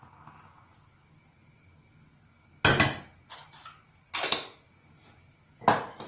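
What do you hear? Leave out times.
Boiling water poured from a steel kettle into a Turkish teapot to brew tea, a faint trickle that rises slightly. Later come several sharp metal clanks as the steel teapot and kettle are set down and stacked on the gas hob.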